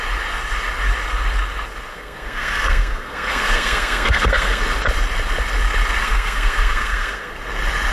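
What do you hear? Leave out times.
Skis running and carving on groomed snow, with wind buffeting the camera's microphone.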